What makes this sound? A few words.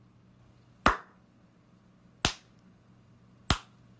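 clapping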